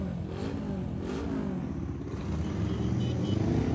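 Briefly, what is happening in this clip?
Motorcycles and cars passing one after another as they pull away, their engines revving up and dropping back, each engine note rising and falling as it goes by.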